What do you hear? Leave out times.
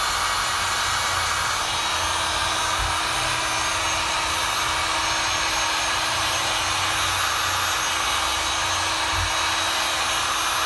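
DeWalt heat gun running steadily.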